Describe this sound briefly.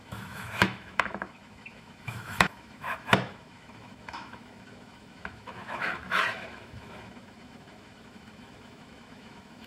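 Chef's knife cutting vegetables on a plastic cutting board.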